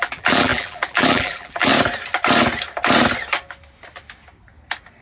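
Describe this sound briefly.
A brand-new Stihl MS170 two-stroke chainsaw being pull-started.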